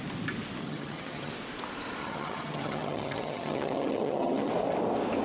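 Thunder rumbling in a severe thunderstorm, building about three and a half seconds in and rolling on to the end, over a steady hiss of rain.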